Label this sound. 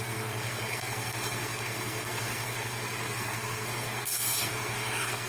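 blown air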